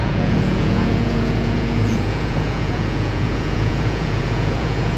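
Heavy crawler excavator's diesel engine running steadily, a deep continuous rumble, with a faint higher steady tone held for about a second and a half near the start.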